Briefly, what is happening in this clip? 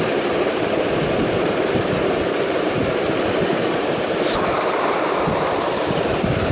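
Steady, even rushing noise.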